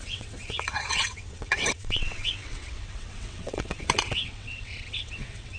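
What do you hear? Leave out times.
Small birds chirp over and over.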